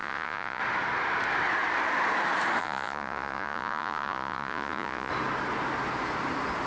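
Road traffic: a steady rush of tyre and engine noise from passing cars. It swells to its loudest about two to three seconds in, then slowly eases off.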